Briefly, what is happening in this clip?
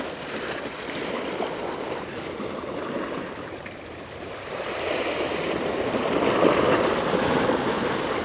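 Sea waves washing against a rocky shore: a steady wash that eases off.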